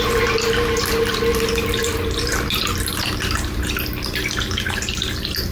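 Water from a small pond-pump fountain bubbling up over rocks and trickling back into a metal wok basin: a continuous patter of small drips and splashes over a low steady hum.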